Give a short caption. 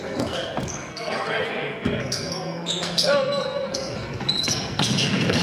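A basketball dribbled on a hardwood gym floor, its bounces in quick repeated strikes, over steady background voices in the gym.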